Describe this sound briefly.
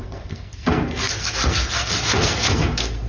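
Plastering trowel scraping and smoothing wet mud plaster on a wall, in many short, irregular rubbing strokes.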